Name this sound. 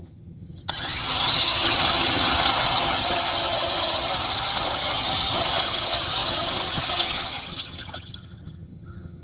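chainsaw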